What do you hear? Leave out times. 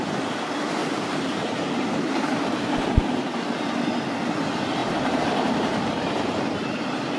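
Autorack freight cars rolling past at speed: a steady noise and rattle of steel wheels on the rails.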